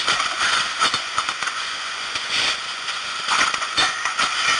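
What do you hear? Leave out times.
Structure fire burning and crackling: a continuous, dense run of sharp snaps and pops over a steady hiss.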